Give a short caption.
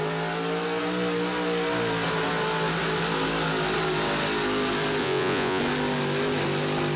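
Pulling pickup truck's engine at full throttle, dragging a weight sled.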